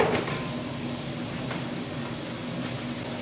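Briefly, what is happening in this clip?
Restaurant kitchen background: a steady hiss and hum with scattered clinks and knocks of dishes and utensils.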